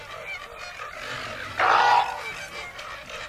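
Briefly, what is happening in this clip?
Flamingos honking: four short calls.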